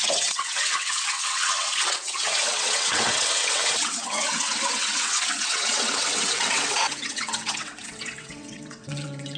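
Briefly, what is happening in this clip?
Kitchen tap water running into a stainless steel sink during dishwashing.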